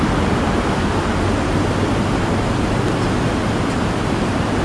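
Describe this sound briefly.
Steady rushing noise with no distinct events.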